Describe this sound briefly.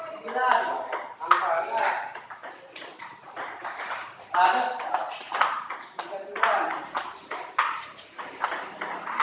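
Table tennis balls being hit in rallies: sharp, quick clicks of the ball off paddles and table tops at an irregular pace, with people talking in the background.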